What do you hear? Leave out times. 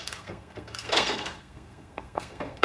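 A 3/4-inch wrench tightening a steel armrest bolt on a zero-turn mower: irregular short clicks and scraping rasps of tool on bolt.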